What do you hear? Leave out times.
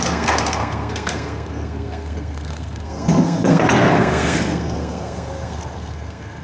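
Electric pipe-drilling machine, chain-clamped onto a steel pipe, running as it drills a hole in the pipe.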